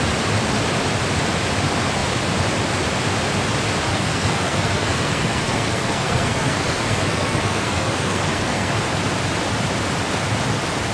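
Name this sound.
rushing noise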